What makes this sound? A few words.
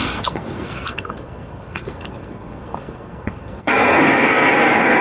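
radio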